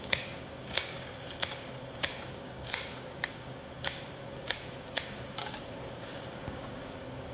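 Florist's scissors snipping about eleven times, one sharp snip every half second or so, while the bouquet is trimmed, over a faint steady hum.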